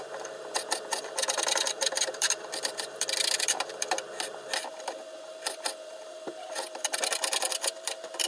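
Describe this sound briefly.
Kitchen knife cutting raw potatoes on a plastic cutting board.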